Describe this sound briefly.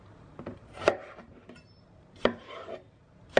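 Kitchen knife cutting watermelon into cubes on a wooden cutting board.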